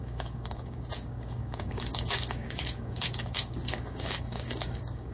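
Plastic packaging bag being handled, crinkling and rustling in a scatter of small, irregular crackles and clicks.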